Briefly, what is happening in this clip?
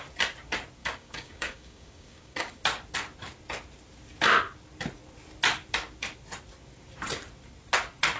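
A tarot deck being shuffled overhand.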